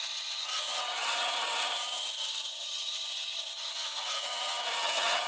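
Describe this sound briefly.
Wrecked paddock car's petrol engine revved hard again and again.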